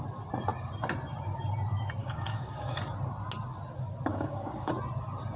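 Scattered light clicks and taps of a plastic bottle, a pen and its cap being handled and set down on a tray, a few irregular ticks with the sharpest about four and a half seconds in, over a faint steady low hum.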